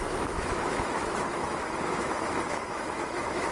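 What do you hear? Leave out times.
Onboard driving noise of an electric go-kart with two 48 V 1,000 W motors: a steady rush of wind and tyre noise, with the motors' whine rising and falling with speed.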